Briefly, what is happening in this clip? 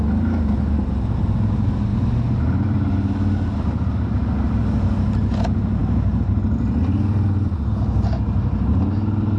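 ATV engines running on the move, the nearest one's pitch rising and falling with the throttle.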